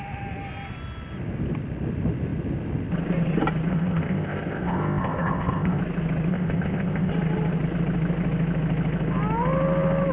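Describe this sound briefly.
A calf bawling several times in short rising-and-falling calls.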